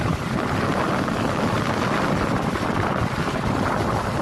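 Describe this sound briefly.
Auto-rickshaw on the move.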